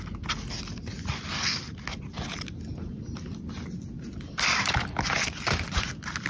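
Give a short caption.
Paper rustling as art cards and the pages of a handmade art book are handled and leafed through, in irregular bursts with a few sharp clicks.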